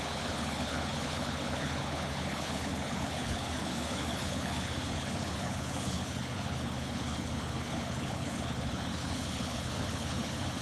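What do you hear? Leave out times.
Engines of a Terex RH170 hydraulic mining front shovel running with a steady, loud drone while the machine swings and digs.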